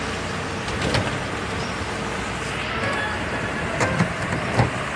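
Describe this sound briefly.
Steady noise of a vehicle on the move: engine, tyre and wind rumble, with a few short knocks and bumps along the way.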